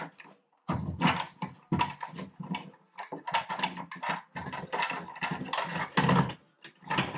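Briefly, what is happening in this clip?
Plastic recessed TV outlet box scraping and knocking against the cut edges of a drywall hole as it is pushed in by hand, in a string of irregular scrapes with short pauses.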